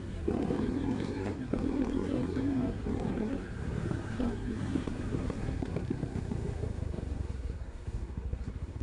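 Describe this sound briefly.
Honda XR250 Tornado single-cylinder engine accelerating hard through the gears.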